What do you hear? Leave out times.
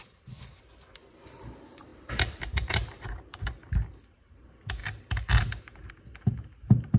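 Small metal parts clicking and clattering in irregular clusters as the cap and its bolts are fitted to a BMW VANOS unit and the bolts are threaded in by hand.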